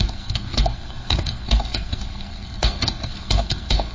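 Typing on a computer keyboard: uneven clicking keystrokes, about three or four a second.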